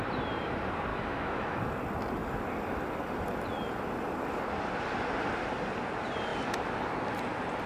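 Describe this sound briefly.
The last cars of a CSX mixed manifest freight train rolling on the rails and drawing away: a steady rumble that slowly fades. A few faint, short, high chirps sound above it.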